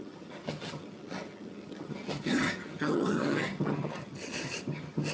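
Small dog playing with a rubber Kong toy, making a few short breathy huffs, then one brief whimper that rises and falls near the end.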